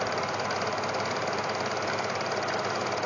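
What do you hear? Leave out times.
A machine running steadily with a fast, even clatter and a constant hum, unchanged throughout.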